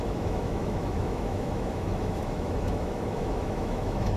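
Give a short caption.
Steady low rumble of a car driving on wet streets, heard from inside the cabin: engine and tyre noise with no distinct events.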